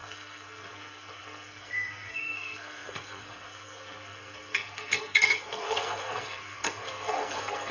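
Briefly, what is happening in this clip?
Chicken pieces sizzling steadily in oil in a stainless steel pot.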